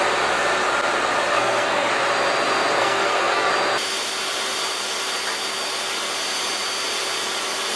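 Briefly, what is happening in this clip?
DeWalt jobsite table saw running steadily as a board is fed through the blade, a continuous rushing motor noise with a faint high whine.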